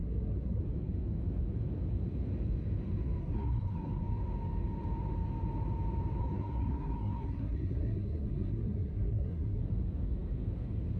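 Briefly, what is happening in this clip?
Steady low rumble of a jet airliner's cabin in flight.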